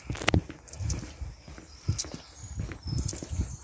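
Footsteps of a person walking on a tarmac lane, about two steps a second.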